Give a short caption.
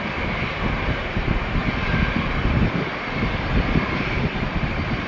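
Boeing 747-400's four turbofan engines running at low taxi thrust: a steady jet whine over an uneven low rumble as the jumbo jet rolls past.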